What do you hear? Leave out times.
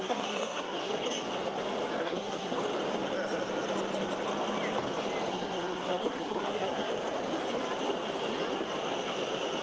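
Steady, loud din of a crowd of many voices echoing in a large exhibition hall.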